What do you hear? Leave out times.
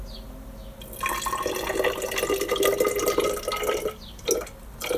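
10% hydrochloric acid poured from a plastic bottle into a tall glass graduated cylinder.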